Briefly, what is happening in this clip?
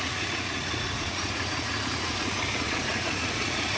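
Alco RS-18u diesel-electric locomotive's V12 engine running as the locomotive approaches slowly, growing steadily louder.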